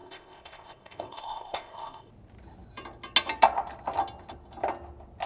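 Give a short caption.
Steel bumper wing brace and its bolts being fitted to a vehicle frame by hand.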